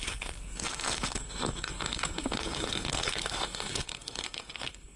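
Plastic wrapping around a graphics card crinkling and crackling as it is handled, with one sharp click about four seconds in, then quieter.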